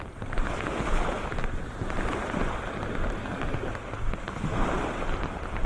Kopalino, beach - torrential rain
walking along the sea shore in rain with the hood of my jacket on. rain drops drumming on the fabric, muted sound of the waves. rain easing off. (sony d50 + luhd pm-01bins)